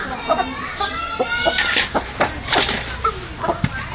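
Índio Gigante chickens clucking: a drawn-out pitched call, then a quick run of short, sharp clucks from about halfway through.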